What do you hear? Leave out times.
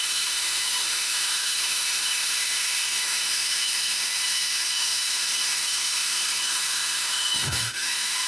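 Lego Technic electric motors and gear train of a 50-wheel vehicle whining steadily as it drives.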